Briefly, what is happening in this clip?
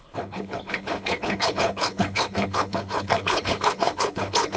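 Hacksaw cutting through a large PVC pipe in rapid, even strokes.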